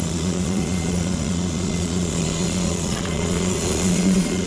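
Rollback tow truck's engine and bed hydraulics running steadily as the flatbed is rolled up, a constant hum with a brief louder swell about four seconds in.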